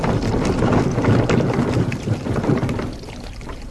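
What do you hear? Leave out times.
Wheels of a large 122-quart portable fridge/freezer rolling over mulch and dirt.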